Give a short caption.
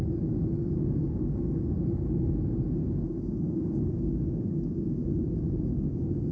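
Steady cabin noise inside a Boeing 737-800: a dense, unchanging low rumble of its CFM56 jet engines and airflow.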